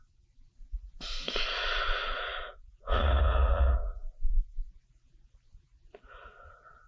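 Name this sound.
breathing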